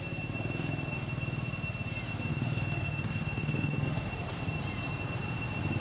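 A steady high-pitched whine that holds one pitch throughout, over a continuous low rumble.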